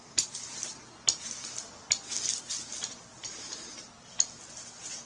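Small hand paint roller being pressed and rolled back and forth over fabric laid on a styrofoam relief: a scratchy rubbing, broken by irregular sharp clicks of the roller and handle.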